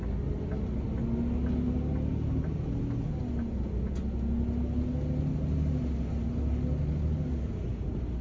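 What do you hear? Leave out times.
Garbage truck engine running on the move, its note rising and falling as it speeds up and slows.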